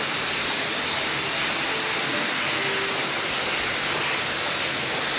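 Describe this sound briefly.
Steady, even hiss that holds one level throughout, with no rhythm or pauses.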